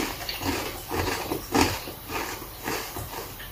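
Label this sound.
chewing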